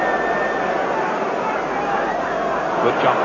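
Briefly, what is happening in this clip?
Football stadium crowd: a steady din of many voices, with singing and chanting among the terraces.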